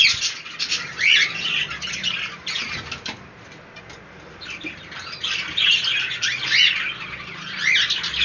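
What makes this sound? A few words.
cockatiel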